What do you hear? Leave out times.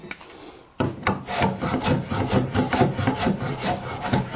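A metal hand plane shaving a hickory handle.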